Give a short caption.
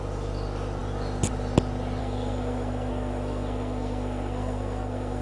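Aquarium pump humming steadily.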